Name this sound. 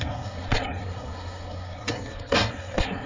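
construction impacts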